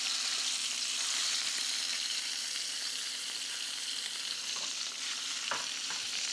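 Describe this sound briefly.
Sea scallops sizzling in hot oil in a frying pan as they sear and brown, a steady dense hiss.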